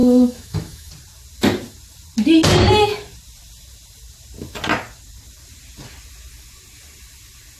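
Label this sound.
voice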